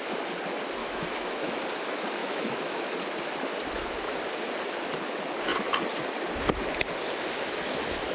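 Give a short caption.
Shallow river rushing steadily over a stony riffle.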